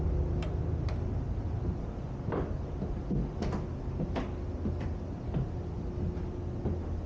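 Footsteps on a flight of entry stairs: a string of uneven taps and knocks, the loudest about halfway through.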